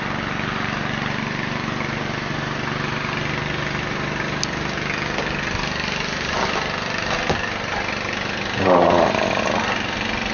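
Small snowblower engine running steadily at idle, a low even hum.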